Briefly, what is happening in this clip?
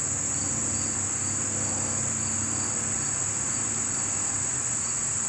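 Chorus of insects chirring in a continuous high, steady drone.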